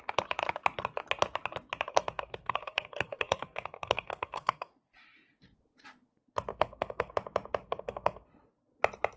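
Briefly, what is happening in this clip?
Custom-modded Akko MOD 005 mechanical keyboard being typed on, with Krytox 205g0-lubed Jwick Ultimate Black linear switches, OEM keycaps, a tape mod, PE switch pads and extra case foam giving a deep thocky sound.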